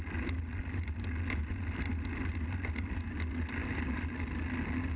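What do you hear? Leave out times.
Steady low wind rumble on the microphone of a camera mounted on a moving road bike, with scattered clicks and knocks through the first part.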